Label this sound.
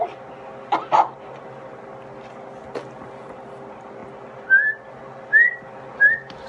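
whistling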